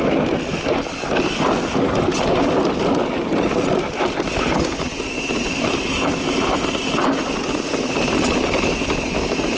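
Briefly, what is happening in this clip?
Specialized Stumpjumper mountain bike riding a dirt trail: steady tyre and wind noise with frequent clatter and knocks from the chain and frame over bumps.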